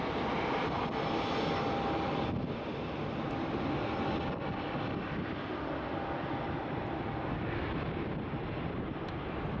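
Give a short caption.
Boeing 767 jet engines heard during landing and rollout.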